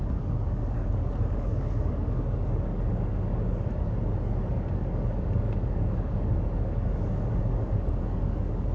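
Steady low cabin noise inside a 2020 Lexus RX 350 with the ignition on: the climate fan blowing while the SUV sits running.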